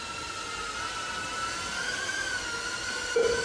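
Small FPV racing drones flying, their motors and propellers making a steady high whine that wavers slightly in pitch, with a short blip near the end.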